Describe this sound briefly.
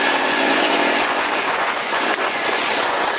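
KTM 450 XC-F single-cylinder four-stroke dirt bike engine running under way, its pitch rising and falling as the throttle is worked.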